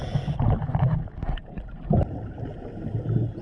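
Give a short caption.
Scuba diving heard through an action camera's waterproof housing: muffled water sloshing and bubbling.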